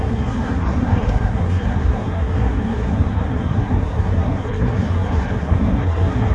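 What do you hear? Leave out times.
Inside a JR East E531 series electric commuter train.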